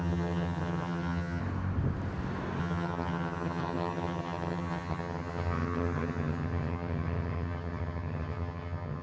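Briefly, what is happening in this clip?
A road vehicle passing by.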